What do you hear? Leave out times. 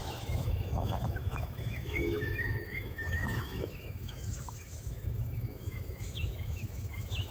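Outdoor forest ambience: scattered short, high animal chirps and calls over a steady low rumble, with a few light clicks.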